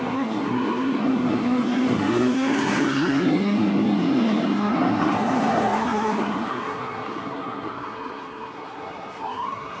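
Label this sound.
fire truck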